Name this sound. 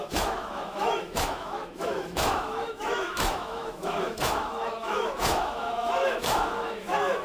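chest-beating crowd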